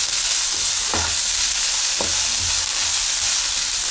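Sliced onion, capsicum and tomato sizzling in hot oil in a non-stick pan over a high flame, stirred with a wooden spatula, with a few knocks of the spatula against the pan.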